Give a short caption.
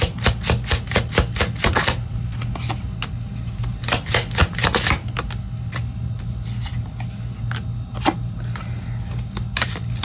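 A deck of oracle cards being shuffled by hand.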